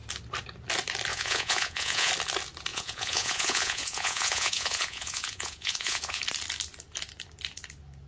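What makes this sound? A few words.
plastic wrapper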